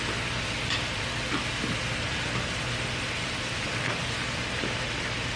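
Mushrooms and vegetables sizzling steadily in hot oil in a sauté pan, with a couple of light clicks about one and four seconds in.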